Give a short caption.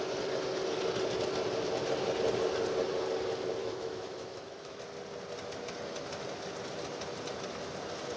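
O scale model freight trains rolling along the layout's track: the wheels click over the rail joints over a steady motor hum.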